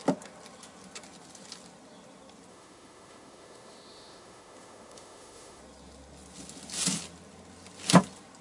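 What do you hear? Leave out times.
Dry straw crackling in short sharp snaps as a Sussex hen shifts her weight on the nest while laying an egg, about seven scattered crackles over a faint steady background.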